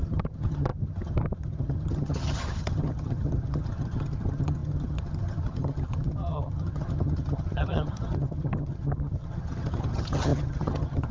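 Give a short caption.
A horse galloping on turf, its hoofbeats under heavy wind buffeting on the rider's camera microphone.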